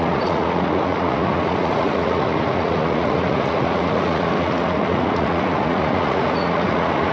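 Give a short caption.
Class 165 diesel multiple unit running along the line, heard from inside the carriage: a steady rumble of the diesel engine and the wheels on the rails, with faint steady engine tones under it.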